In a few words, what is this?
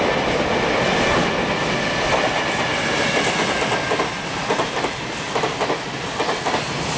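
freight train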